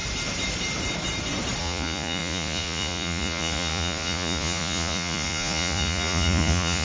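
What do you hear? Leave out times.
A steam train rolling slowly past on the rails, the cars going by first.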